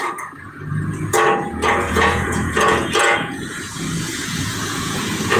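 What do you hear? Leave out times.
Stick-welding arc on a thin steel diesel tank: a few short crackling strikes as the rod catches.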